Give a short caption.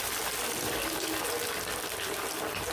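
Masala-coated fish pieces deep-frying in hot oil, a steady loud sizzle with fine crackles.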